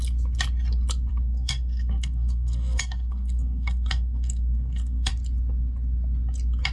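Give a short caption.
A person chewing soft, chewy tteokbokki rice cakes in spicy sauce, with many short, sharp mouth clicks and smacks scattered throughout, over a steady low hum.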